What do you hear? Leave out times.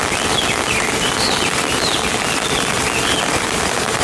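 Steady rain falling, a dense patter of raindrops on surfaces.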